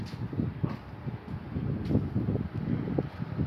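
Gusts of wind buffeting the microphone, loud and uneven, over the low rumble of an Amtrak Acela Express train still some way off and approaching slowly.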